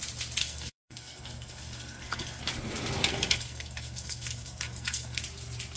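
Steady rain falling on a wet patio and garden, with many separate drops striking. The sound cuts out completely for a moment about half a second in.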